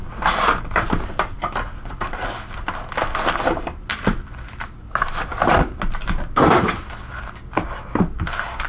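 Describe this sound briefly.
Trading-card rack pack box being torn open by hand and its plastic-wrapped packs handled, in irregular rips, crinkles and clicks.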